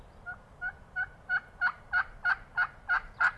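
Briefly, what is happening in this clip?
Wild turkey hen yelping.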